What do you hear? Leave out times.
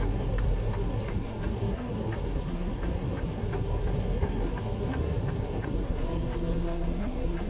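Cabin of a vehicle rolling slowly: a steady low engine and road rumble, with a fast, even, light ticking running through it.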